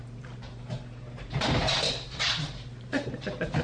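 A bernedoodle dog making excited noises at the offer of a walk: a run of short, loud, rough sounds about halfway through, then a few softer ones near the end.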